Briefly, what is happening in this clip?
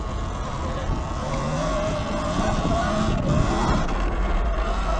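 Eride Pro SS electric dirt bike riding a trail: wind rumbling on the camera microphone and the electric motor whining.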